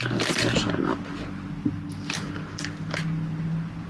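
Handling of a small bag of wax melts: a burst of crinkling and rustling in the first second, then a handful of small sharp clicks.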